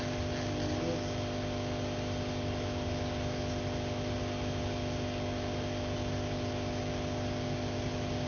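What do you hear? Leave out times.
Steady machine hum with a hiss, made up of several fixed tones that hold unchanged at a constant level.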